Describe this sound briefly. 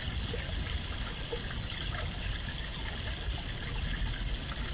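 Garden pond fountain water trickling steadily.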